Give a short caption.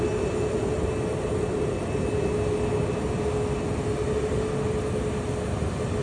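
Boeing 737-8 MAX's CFM LEAP-1B turbofan engines at taxi power.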